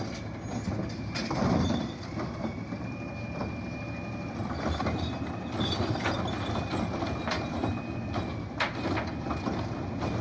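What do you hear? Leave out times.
Automated side-loading garbage truck at work: diesel engine running and the hydraulic arm lifting and dumping wheeled trash carts, with clanks and knocks of the carts and arm.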